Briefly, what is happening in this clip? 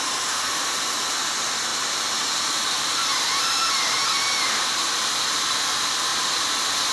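Large sawmill band saw cutting through a teak log.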